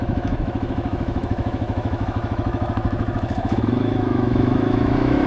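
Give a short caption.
Yamaha XT250 dual-sport motorcycle's single-cylinder four-stroke engine running on the road, its revs rising and dropping back several times as it accelerates and eases off.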